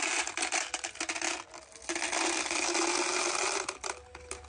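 Buttons pouring out of a plastic bag into a clear plastic jar, a dense rattling clatter. It comes in two pours with a short break about two seconds in, and dies away near the end.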